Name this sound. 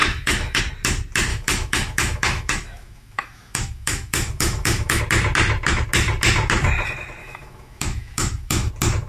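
hammer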